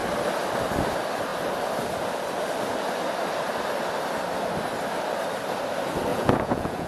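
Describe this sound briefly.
Freight train's horn sounding as the train approaches.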